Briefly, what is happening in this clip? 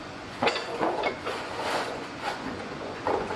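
Metal parts clinking and clanking as they are picked up and handled.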